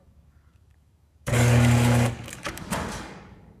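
Genie chain-drive garage door opener motor starting with a sudden loud hum about one and a half seconds in, running for under a second, then fading away over the next second and a half.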